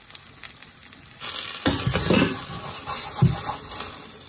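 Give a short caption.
Banana pancake batter sizzling in hot oil in a nonstick frying pan, with a plastic spatula scraping and knocking against the pan as the pancake is lifted, flipped and pressed down.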